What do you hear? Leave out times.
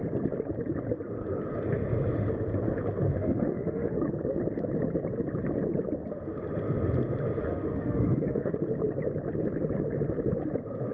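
Underwater scuba breathing.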